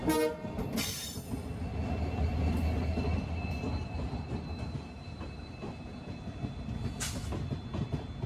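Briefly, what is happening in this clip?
Rajdhani Express passenger train running on the rails, with the wheels clattering steadily over the track and a thin high squeal held for most of the time.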